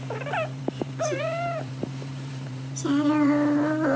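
Domestic cat meowing several times: short meows that rise and fall, then one long drawn-out meow starting about three seconds in. A steady low hum runs underneath.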